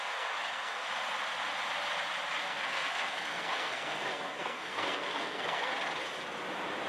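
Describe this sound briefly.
Bandit 1850 wood chipper running and chipping wood: a steady, dense mechanical noise of the machine and of chips blasting out of its discharge chute.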